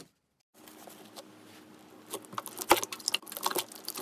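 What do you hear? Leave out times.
Slime squeezed, kneaded and pressed by hand, crackling and popping in many small clicks as trapped air pockets burst.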